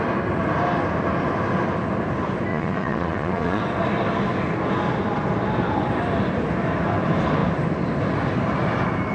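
Bolliger & Mabillard steel hyper coaster train (Nitro) running along its track, a steady even noise with no sharp impacts.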